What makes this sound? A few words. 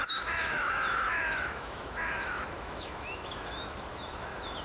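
songbird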